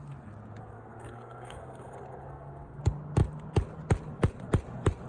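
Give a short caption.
A hammer driving new roofing nails under a lifted asphalt shingle.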